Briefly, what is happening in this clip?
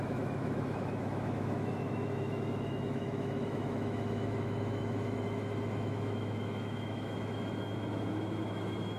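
DB class 218 diesel-hydraulic locomotive pulling out under power: its V12 diesel drones steadily.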